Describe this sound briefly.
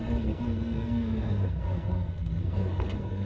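Race car engine driven hard, its revs repeatedly climbing, holding and dropping back.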